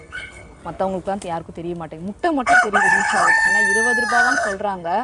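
A flock of Kadaknath (black-meat) chickens clucking in short repeated calls, then a rooster crows once about two and a half seconds in, one long call of about two seconds that is the loudest sound.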